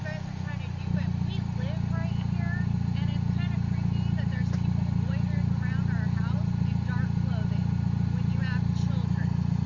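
A car engine idling, a steady low rumble throughout, with faint voices talking in the background.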